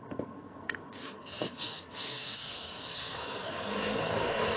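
WD-40 aerosol can spraying through its straw: a click, then three short bursts of hiss about a second in, then one long continuous spray.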